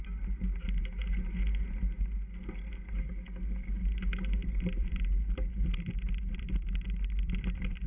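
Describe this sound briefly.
Mountain bike ridden over a snowy trail: continuous wind rumble on the camera's microphone with tyre rolling noise, and a few sharp knocks and rattles from the bike over bumps.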